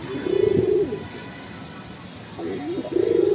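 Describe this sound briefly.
Domestic pigeons cooing.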